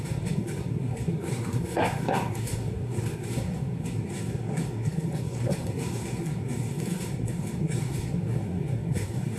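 Silicone spatula stirring flour into wet bread dough in a stainless steel bowl, with soft scraping and small clicks against the metal. Two sharp knocks come about two seconds in, and a steady low hum runs underneath.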